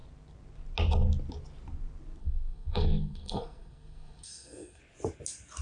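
Hands handling and fitting the generator's metal parts: two sharp knocks about two seconds apart, with lighter clicks between them and again near the end.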